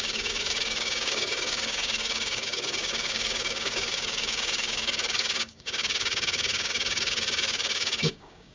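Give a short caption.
Sandpaper held against a wooden knife handle with a brass ferrule as the handle spins, making a steady, unbroken scraping hiss with a faint hum beneath it, in long stretches broken by three brief gaps.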